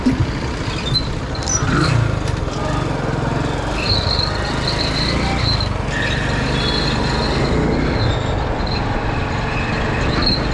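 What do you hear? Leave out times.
Motorcycle ride: the bike's small engine running steadily under the rush of road and wind noise.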